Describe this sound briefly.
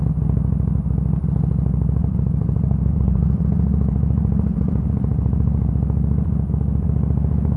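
Yamaha V-Star 1300's V-twin engine running at low town speed with a steady low rumble.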